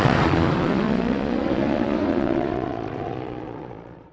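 Propeller aircraft engines droning, fading out about four seconds in.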